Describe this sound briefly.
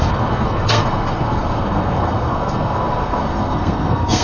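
Stadler GTW 2/6 electric railcar running on a metre-gauge line, heard from the driver's cab: a steady rumble of wheels on rail.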